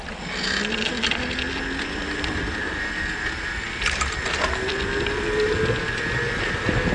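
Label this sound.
wind noise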